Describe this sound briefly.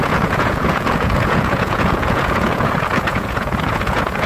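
Steady rush of wind on the microphone and water noise from a small motorboat under way.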